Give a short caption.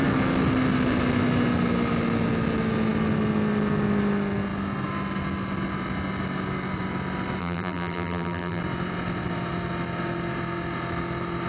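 Kawasaki ZZR1400's inline-four engine pulling at motorway speed with wind rushing over the bike.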